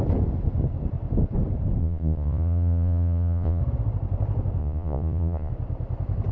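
Honda CB500X's parallel-twin engine running at low revs as the bike rolls slowly, with a steady low note from about two and a half seconds in. Scattered short clicks and knocks come through over the engine.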